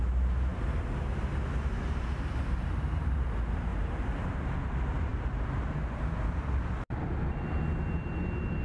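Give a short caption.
Steady rumble and hiss of city traffic.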